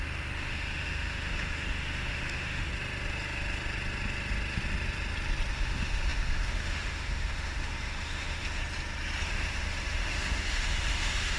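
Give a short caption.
Underwater camera audio first.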